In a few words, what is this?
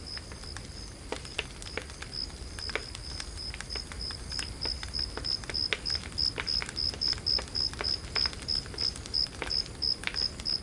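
insect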